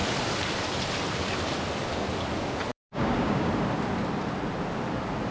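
Waterfall and cascading stream in very high flow, a loud steady rush of water. It cuts out for a split second about halfway, then carries on.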